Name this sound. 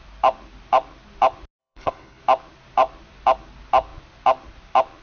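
sound effect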